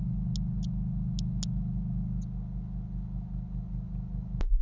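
A steady low hum with four quick clicks, likely a computer mouse, in the first two seconds. The hum cuts off abruptly near the end.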